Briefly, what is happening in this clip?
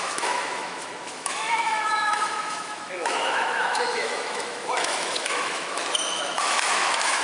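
Badminton doubles rally.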